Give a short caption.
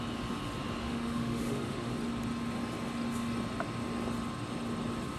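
A motor drones steadily in the background, with a low steady hum that drops out for moments a few times.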